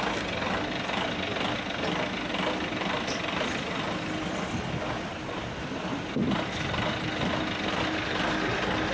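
Congested street traffic: engines idling and vehicles creeping past at low speed, with a short, loud sound about two thirds of the way through.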